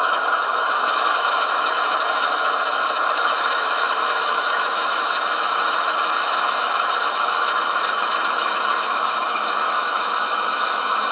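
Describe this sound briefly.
Tsunami2 sound decoder in an HO scale Athearn Genesis ES44DC model, playing the GE diesel prime mover run straight up to notch 8, full throttle, through the model's small speaker. The engine sound holds steady at that notch.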